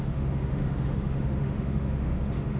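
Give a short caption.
Steady low drone of engine and tyre noise from a vehicle cruising at highway speed, heard from inside the cab.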